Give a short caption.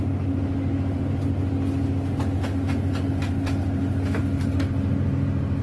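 A steady low mechanical hum at one constant pitch, with scattered faint clicks and ticks.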